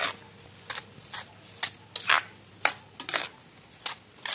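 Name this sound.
spoon stirring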